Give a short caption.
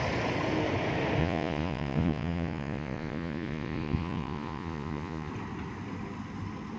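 A Foton heavy tractor-trailer drives past.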